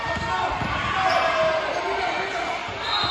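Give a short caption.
A basketball bouncing again and again on a gym floor as it is dribbled, with sneakers squeaking and voices of players and spectators echoing through the hall.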